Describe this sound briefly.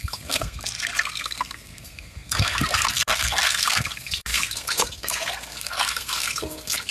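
Hands swishing small fish about in a metal basin of water, splashing and sloshing in bouts with sharp little splashes.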